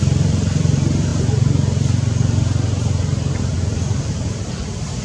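Steady low rumble, easing slightly about four and a half seconds in.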